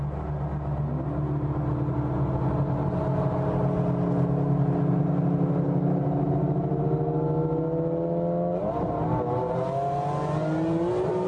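Sports car engines accelerating hard: a steady engine note climbs slowly in pitch, and about eight and a half seconds in more engines join, several notes rising together as the cars speed up.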